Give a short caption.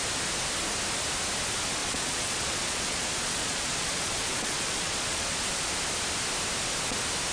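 Loud, steady static hiss like white noise, unchanging throughout and strongest in the high end.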